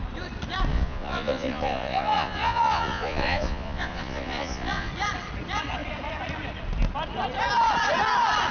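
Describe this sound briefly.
Voices shouting and calling across an outdoor football pitch during play.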